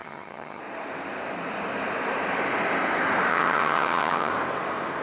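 A heavy hook-lift truck driving past close by, its engine and tyre noise swelling to a peak about four seconds in and easing slightly after.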